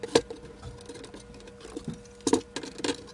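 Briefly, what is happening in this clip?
Plastic and metal parts of an opened CD player's chassis and tray loading mechanism being handled and fitted: irregular clicks and taps with quieter rustling between them, over a faint steady hum.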